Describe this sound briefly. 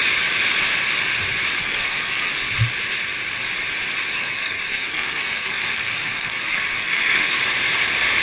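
Class V whitewater rapid rushing and hissing steadily around a kayak, heard close to the water, with a few sharp knocks.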